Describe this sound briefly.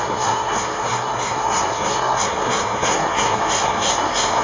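Soviet L-class 2-10-0 steam locomotive working hard as it approaches.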